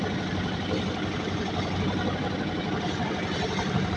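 A fishing boat's engine running steadily under way, a constant low drone, with water rushing and splashing along the hull.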